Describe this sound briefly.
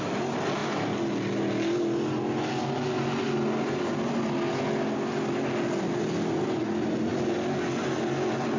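A pack of dirt late model race cars with GM 604 crate V8 engines running at racing speed, a loud, steady drone of overlapping engine notes that rise and fall slightly as the cars lap.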